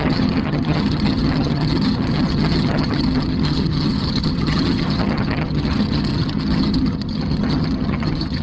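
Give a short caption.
Mountain bike rolling fast down a gravel trail: a continuous rumble of tyres over loose stones mixed with wind on the camera microphone, with a few brief dips.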